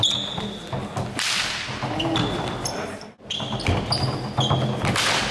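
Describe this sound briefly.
Stick-fighting sparring on a gym floor: fighting sticks swishing and clacking, with short high squeaks.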